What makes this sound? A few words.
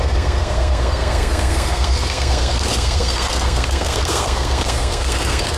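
plastic bag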